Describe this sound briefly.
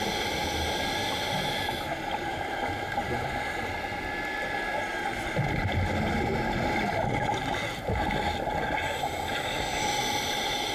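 Scuba diver breathing through a regulator underwater.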